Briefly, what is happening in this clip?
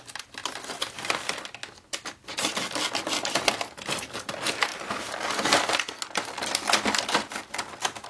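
Stiff clear plastic packaging being handled and pried at with scissors: a dense run of clicks, crackles and rustling.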